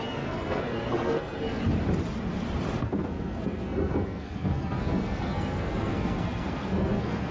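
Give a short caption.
Busy city street noise heard while walking.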